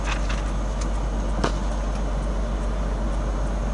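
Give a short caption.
Steady low rumble of an idling semi truck, with the rustle and crackle of paperwork being handled at the open cab window.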